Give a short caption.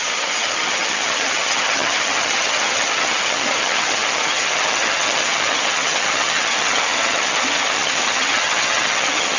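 Small mountain waterfall splashing down a rock face: a steady rush of falling water.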